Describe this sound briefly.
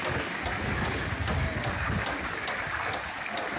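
Bullock-driven Persian wheel turning over a well: a steady clatter of its iron gearing and chain of metal buckets, full of fine rapid clicks, with water splashing as the buckets tip out.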